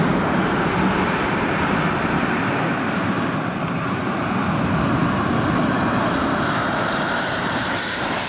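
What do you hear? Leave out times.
Turbine engines of radio-controlled scale model jets running in flight.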